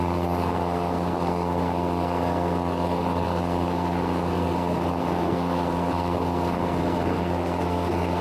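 A train's diesel engine drones steadily as the train runs, heard from inside the carriage; the same low hum and tones hold unchanged throughout.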